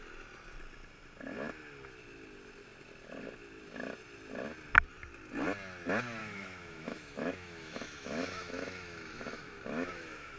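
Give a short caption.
Off-road dirt bike engine under way, its revs rising and falling over and over as the throttle is opened and closed.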